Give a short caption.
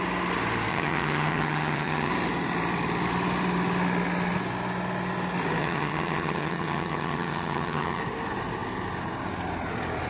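Turbocharged diesel engine of a Swaraj 855 tractor running steadily under load while dragging a land leveller through loose soil; its note shifts a couple of times.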